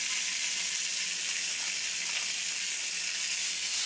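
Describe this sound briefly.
Marinated steaks sizzling on the hot ribbed plates of an OptiGrill contact grill.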